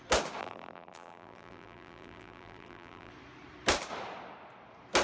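Rifle shots fired in an indoor shooting range, each crack trailing off in a long echo: one shot about a third of a second in, another near four seconds, then two in quick succession near the end.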